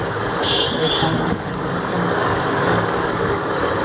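Steady background hiss with no distinct events, with faint voices in the background.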